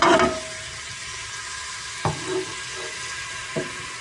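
Sliced onions tipped from a plate into hot oil in an aluminium pressure cooker: a quick run of sharp clatters of the plate against the pot at the start, then the onions sizzling steadily as they fry, with two light knocks later.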